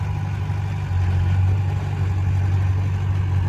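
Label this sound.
bulldozer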